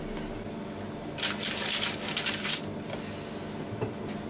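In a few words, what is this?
sesame seeds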